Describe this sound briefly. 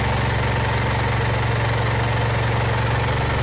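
Small single-cylinder petrol–LPG combo engine, fed from an LPG cylinder through a converter kit, running steadily with a low hum.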